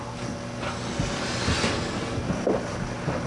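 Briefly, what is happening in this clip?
Hands pressing and rubbing double-sided tape onto a small control-panel faceplate.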